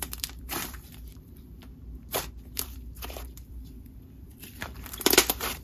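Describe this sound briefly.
Thick, doughy clay slime being folded and pressed by hand, giving scattered sizzles and crackles as trapped air pops.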